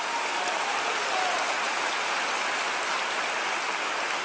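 Large audience applauding steadily, an even wash of many hands clapping.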